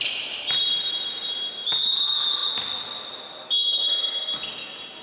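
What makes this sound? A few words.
whistle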